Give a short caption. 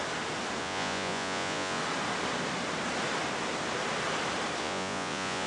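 Steady roar of a storm-driven rough sea breaking in a gale: an even, unbroken hiss in which no single wave crash stands out.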